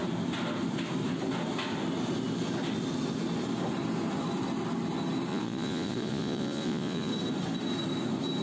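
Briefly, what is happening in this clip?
Handheld gas blowtorch flame burning with a loud, steady rushing noise as it singes the skin of a plucked chicken.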